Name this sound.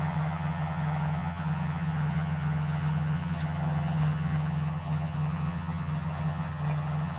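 engine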